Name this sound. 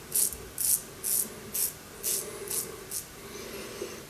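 safety razor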